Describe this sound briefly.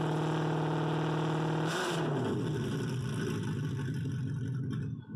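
2019 Ford Mustang GT's 5.0 V8 through a loud race exhaust.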